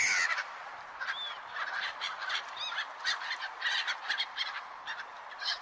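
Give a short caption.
A flock of gulls calling, many short cries coming thick and fast over a steady background rush.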